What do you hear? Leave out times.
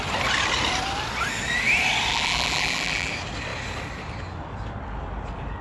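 Radio-controlled cars running on asphalt, their motors whining up and down in pitch as they accelerate and slow.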